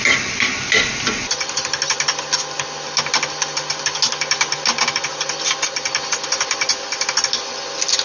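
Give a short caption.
A metal utensil clinking and tapping against a glass baking dish while steamed baby potatoes are crushed and mixed.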